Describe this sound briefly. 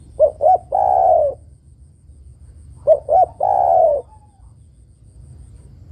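Spotted dove (tekukur) cooing, given as a female's call to draw males into calling.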